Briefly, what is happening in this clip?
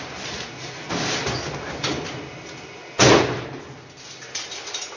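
Sheet-metal casing of a steel wood stove being handled and pushed on: scraping and clattering.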